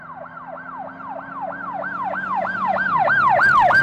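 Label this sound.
siren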